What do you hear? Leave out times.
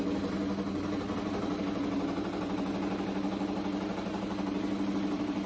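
Baileigh PH-28HD power hammer running, its ram hammering a sheet-metal panel in rapid, steady blows to raise a large bead.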